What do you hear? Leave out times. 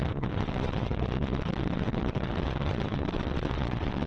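Bass boat's outboard motor running under way.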